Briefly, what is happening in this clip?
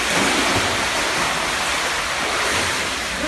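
Water splashing steadily as a small child kicks and paddles through a swimming pool.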